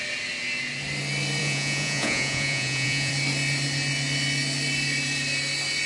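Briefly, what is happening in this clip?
FQ777 Explore 610 coaxial toy RC helicopter in flight: its small electric motors and spinning rotors give a steady high whine over a low hum.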